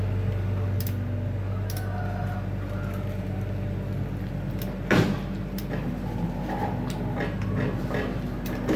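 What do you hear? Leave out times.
Small motorcycle engine being handled and worked on with hand tools: scattered metal clicks and knocks, the sharpest a few early on as the engine is set down on concrete.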